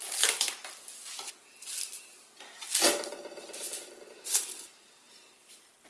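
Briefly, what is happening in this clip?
Kitchen utensils and dishes being handled: scattered clinks, taps and scrapes.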